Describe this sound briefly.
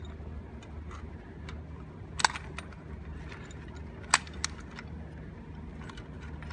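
Metal tools and steel wire rope being handled: scattered sharp metallic clinks and rattles as a cable grip and a hand-operated swaging tool are worked onto the cable, over a steady low hum.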